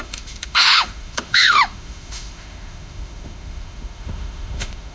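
Eurasian magpie giving three short, harsh calls within the first two seconds, the loudest about a second in.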